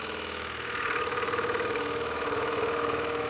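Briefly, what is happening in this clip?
Axminster Trade scroll saw running, its reciprocating blade cutting through a thick wooden block with a steady buzz.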